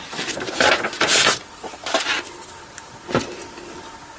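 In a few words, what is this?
paper rustling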